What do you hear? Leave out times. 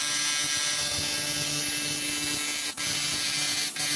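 TIG welding arc on an aluminium intake pipe.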